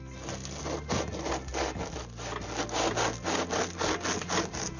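Serrated bread knife sawing back and forth through the crisp, crackling crust of a ciabatta loaf on a wooden board, in a quick series of rasping strokes that start about half a second in.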